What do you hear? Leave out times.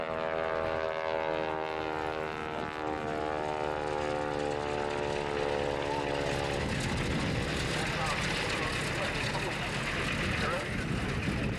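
Travel Air Type R Mystery Ship's propeller engine droning loudly through a low display pass overhead, its pitch sliding as the aircraft comes and goes.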